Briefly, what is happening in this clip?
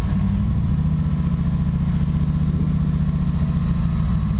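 Land Rover Discovery's 3.9 V8 petrol engine idling steadily.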